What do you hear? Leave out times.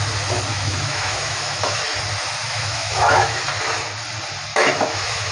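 Large creek prawns sizzling in a spiced masala in a steel kadhai while being stirred.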